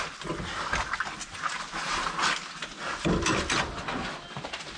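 Mangalitsa pig rooting and feeding in produce and shredded-paper bedding: grunts mixed with irregular crunching and rustling, loudest a little past three seconds in.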